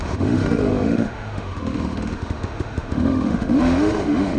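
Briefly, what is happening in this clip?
Enduro motorcycle engines revving hard, the pitch rising and falling quickly and repeatedly as the throttle is worked.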